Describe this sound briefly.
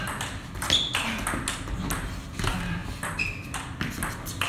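Table tennis rally.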